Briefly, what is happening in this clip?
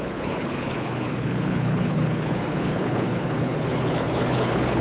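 Street traffic: a steady wash of passing cars that swells as vehicles go by close.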